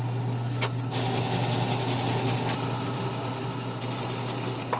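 Drill press motor running steadily with a constant low hum while the bit bores a magnet hole into plywood, with a brief click about a second in.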